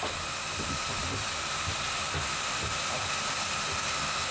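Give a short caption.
A steady high hiss of outdoor background noise.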